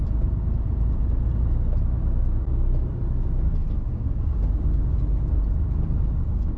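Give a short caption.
Cab interior of a Mercedes Actros truck driving slowly over brick paving: a steady low engine and road rumble, with a few faint clicks and rattles scattered through it.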